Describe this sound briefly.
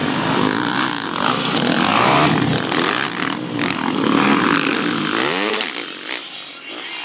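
Motocross dirt bike engines revving hard, the pitch climbing and dropping again and again with throttle and gear changes, the bikes getting louder and fainter as they pass.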